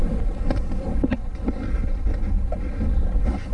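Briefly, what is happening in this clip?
Wind buffeting an action camera's microphone at sea, a steady low rumble.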